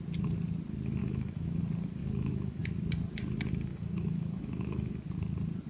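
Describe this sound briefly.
Domestic cat purring softly and steadily: a tabby mother cat nursing her young kittens.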